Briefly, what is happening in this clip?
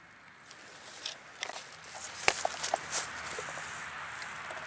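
Footsteps and rustling in dry pine straw.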